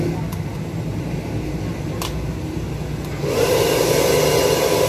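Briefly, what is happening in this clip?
Handheld pet blow dryer running steadily while a wet Shih Tzu puppy is dried.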